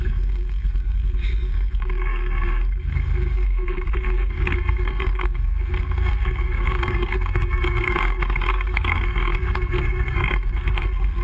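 Can-Am Renegade ATV engine running steadily while the quad rides along a gravel trail, heard close from the machine itself.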